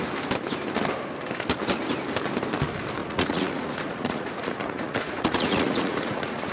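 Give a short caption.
Chinese New Year fireworks and firecrackers going off without a break: dense, overlapping bangs and crackling from many launch points at once, some close and some distant.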